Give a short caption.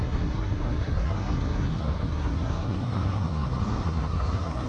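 Heavy wind rush on the camera microphone while riding a Yamaha MT-09 SP. The bike's three-cylinder engine can be heard faintly under it, its note rising several times as it pulls through the gears.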